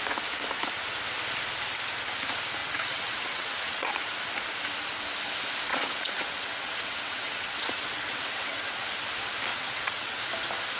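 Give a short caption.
Battered onion rings deep-frying in hot oil: a steady sizzle with scattered small pops and crackles.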